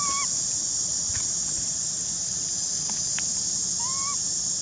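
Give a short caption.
Steady high-pitched drone of insects.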